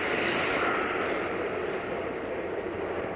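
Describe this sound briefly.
Deutz-Fahr 6150 tractor's diesel engine running steadily under load as it pulls a scarifier through the soil.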